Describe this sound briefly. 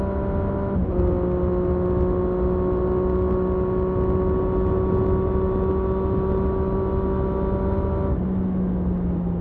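Triumph Street Triple S inline three-cylinder engine through an SC Project SC1-R slip-on exhaust with its dB-killer fitted, heard on the move.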